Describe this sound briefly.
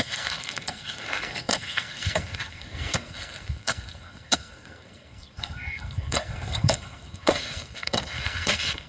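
Long-handled hoe chopping into dry, hard-packed soil.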